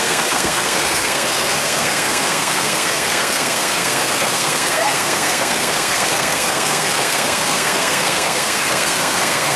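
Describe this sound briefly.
Heavy hail falling: a loud, steady hiss of countless hailstones hitting the ground.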